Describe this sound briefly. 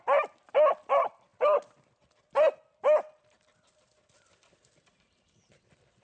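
Beagles baying in quick, repeated chop barks while running a rabbit's track: the sound of hounds on the scent.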